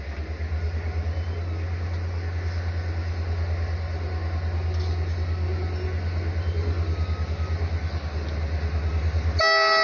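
EMD-engined CFR class 64 diesel-electric locomotive approaching, its engine throbbing steadily and growing louder. Near the end it sounds a loud horn of several tones at once for about a second, and a fainter horn tone holds on after it.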